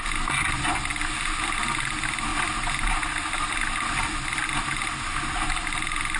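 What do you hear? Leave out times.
A small sailing catamaran under way: steady wind rushing on the microphone mixed with water rushing along the hulls, broken by a few sharp knocks.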